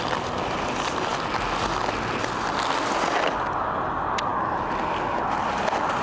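Steady wind noise buffeting a helmet-mounted camera's microphone.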